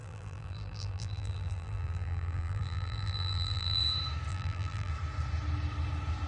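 Approaching diesel locomotives: a low engine rumble that grows louder as the train nears. A thin high whine swells and fades, loudest about four seconds in.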